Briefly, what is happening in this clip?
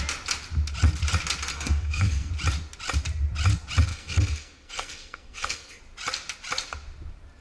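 Airsoft guns firing a rapid, irregular string of sharp shots.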